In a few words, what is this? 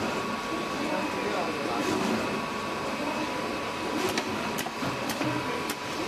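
paper straw machine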